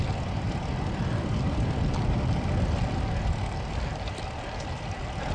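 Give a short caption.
Wind rumbling on a GoPro's microphone while riding a road bicycle at about 13 to 15 mph, with tyre noise and a few sharp clicks.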